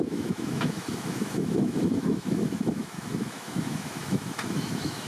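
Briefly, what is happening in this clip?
Wind buffeting the microphone in gusts, a low rumble that swells and eases several times.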